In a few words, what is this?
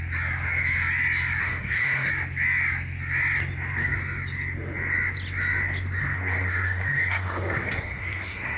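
birds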